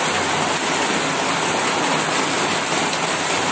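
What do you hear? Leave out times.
Heavy rain falling on a corrugated metal roof, a noisy, steady hiss that does not let up.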